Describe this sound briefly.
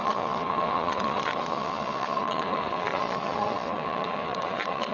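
A passenger train's coaches rolling away along the rails, the rumble and rail noise slowly fading as the train recedes.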